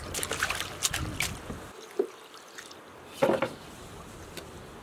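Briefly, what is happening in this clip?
Water poured in a thin stream from a clay jug onto fresh greens in an aluminium basin, splashing and trickling as the greens are rinsed.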